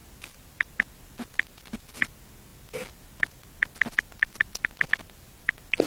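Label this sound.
clicks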